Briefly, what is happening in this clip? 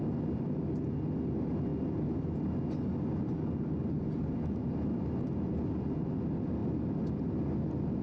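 Cabin noise of an Airbus A320-212 climbing after takeoff: its CFM56 turbofan engines and the airflow give a loud, steady, low rush with a faint hum over it.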